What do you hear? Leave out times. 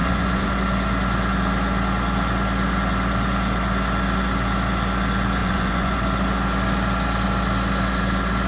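The Caterpillar diesel of a 2005 Ford F750 bucket truck running steadily, driving the hydraulics as the Altec TA40 boom is moved. A steady high tone sits over the engine note.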